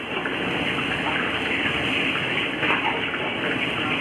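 Steady rushing hiss of a street-stall wok station: oil heating in a large steel wok over a gas burner while a long ladle swirls it, with a few faint ladle scrapes.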